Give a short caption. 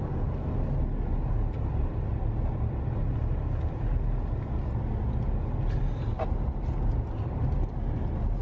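Steady low rumble of a vehicle's engine and tyres while driving, heard from inside the cab.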